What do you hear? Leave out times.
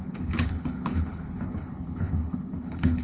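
Plastic display bezel of a Lenovo ThinkPad T490s being pressed on by hand, its clips snapping into place: a run of irregular sharp plastic clicks over dull handling bumps.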